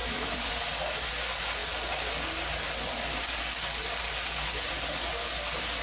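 Broad beans and onion sizzling steadily in oil in a frying pan while being stirred with a wooden spoon, with a few faint clicks of the spoon against the pan.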